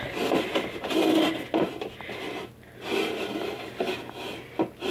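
Handling noise from a hand-held phone camera: rubbing and scraping against the microphone, with a few sharp knocks.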